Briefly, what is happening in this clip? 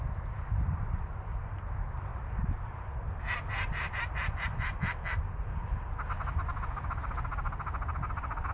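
Canada geese honking and clucking.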